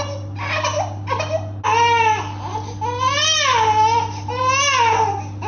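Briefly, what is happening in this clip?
Newborn baby crying.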